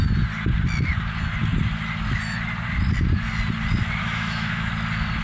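A flock of gulls calling in short repeated cries over a steady low engine drone, with gusts of wind thumping on the microphone.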